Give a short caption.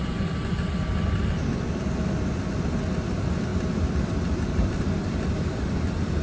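Steady cabin noise inside an Airbus A380 moving on the ground: a low, even rumble of the aircraft rolling with its engines at low power.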